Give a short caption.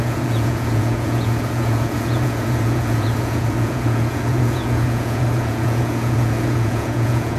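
Steady low machine hum, unchanging throughout, with a few faint, short, high chirps at uneven intervals.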